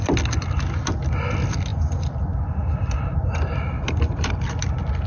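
Keys on a keyring jangling, with scattered sharp clicks, as a key is worked into the lock of an RV entry door, over a low steady rumble.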